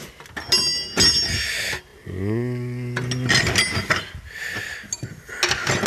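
Hand tools clinking and clattering in a steel toolbox drawer as someone sorts through punches, chisels and screwdrivers, with bright ringing clinks of metal on metal. A low, steady droning tone comes in about two and a half seconds in and lasts about a second.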